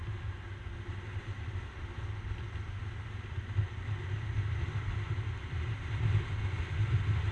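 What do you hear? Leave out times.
Motorcycle riding along a road at steady speed: a low engine and road rumble.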